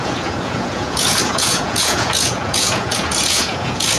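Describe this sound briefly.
A hand screwdriver working screws on the motorcycle's handlebar and headlight cover.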